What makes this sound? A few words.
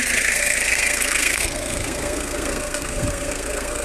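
car engine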